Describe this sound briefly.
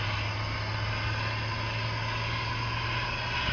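Airbus A320 airliner on final approach with its landing gear down. Its jet engines make a loud, steady rushing drone with a whine.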